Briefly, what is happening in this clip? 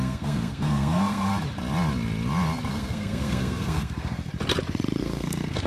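Small motorcycle engine running off-road, revving up and down unevenly so its pitch keeps rising and falling.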